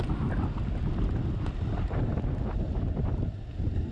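Wind buffeting the microphone of a camera riding along on a moving bicycle: a steady low rumble of air noise, with scattered light clicks and rattles.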